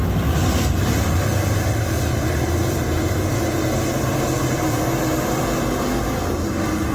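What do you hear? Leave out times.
Dirt late model race car engines running with a loud, steady drone.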